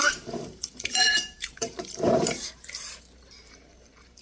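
Metal spoon and fork clinking against a ceramic bowl while stirring soup, with the broth sloshing; one sharp, ringing clink about a second in and a short splash of liquid just after two seconds, then it goes quiet.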